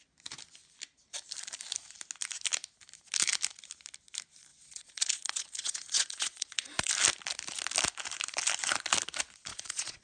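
Foil trading-card pack wrapper being torn open and crinkled by hand, in irregular bursts of crackling with sharp clicks, heaviest in the second half, then falling quiet near the end.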